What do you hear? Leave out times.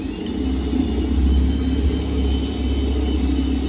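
Electric drill starting suddenly and running steadily with a low hum as its bit bores through a drywall-and-insulation wall.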